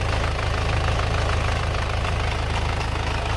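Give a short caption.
Isuzu Panther turbo-diesel engine idling evenly.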